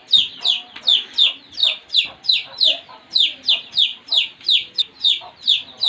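A baby chick peeping loudly and without a break, about three short falling peeps a second: the steady distress peeping of a lone chick being chased.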